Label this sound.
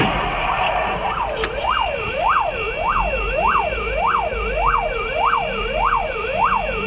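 siren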